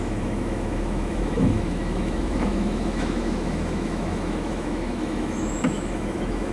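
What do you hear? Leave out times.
Rear-loading garbage truck's diesel engine idling steadily, with a few sharp clanks and knocks as trash carts are tipped into the hopper.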